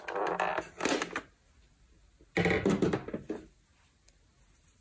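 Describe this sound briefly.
Hard plastic toy castle being handled: its plastic parts click, knock and rattle against each other in irregular bursts, including a yellow plastic piece being pushed into a doorway.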